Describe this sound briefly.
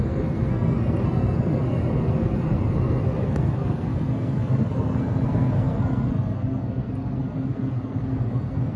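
Steady mechanical hum with a fan-like rush and low droning tones from running machinery, the refrigerator's compressor being off.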